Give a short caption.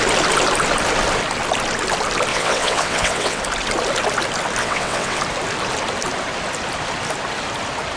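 Shallow river water running over stones, a steady wash with small gurgles and trickles throughout.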